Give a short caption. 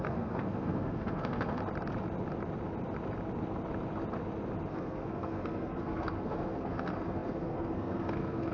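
Steady engine and road noise inside a semi-truck's cab at highway speed, with a steady hum running under it.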